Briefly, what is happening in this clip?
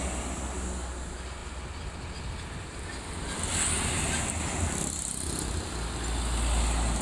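Highway traffic: heavy trucks and motorcycles passing close by, each going by as a swell of engine and tyre noise.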